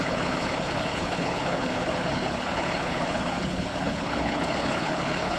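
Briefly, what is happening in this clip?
Kenworth T300 service truck's diesel engine running steadily at idle, driving the hydraulics of its Telelect crane as the boom is raised.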